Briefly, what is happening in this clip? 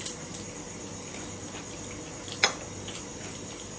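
Close-miked eating sounds: scattered short wet clicks, lip smacks and chewing as rice and chicken curry are eaten by hand and curry is sipped from small glass bowls.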